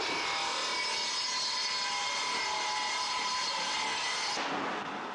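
A tool cutting wood at a workbench, running steadily with a whine. It starts abruptly and drops a little about four and a half seconds in.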